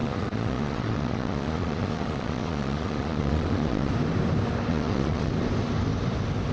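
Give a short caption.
A steady engine hum that holds one pitch throughout, with low wind rumble on the microphone.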